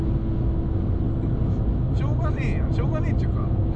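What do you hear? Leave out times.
Steady low drone of engine and tyre noise inside the cabin of a Fiat 500 1.2 cruising on an expressway, with a constant hum running under it.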